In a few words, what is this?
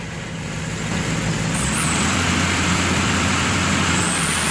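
combine harvester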